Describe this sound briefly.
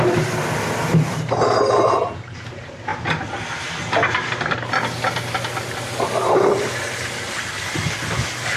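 Hand dishwashing: running or spraying water with dishes and utensils clinking and knocking.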